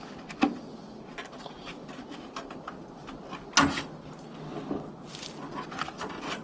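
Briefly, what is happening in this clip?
Scattered metallic clicks, clanks and knocks as a new steel band saw blade is handled and worked onto the band wheels of a Woodland Mills HM130MAX sawmill.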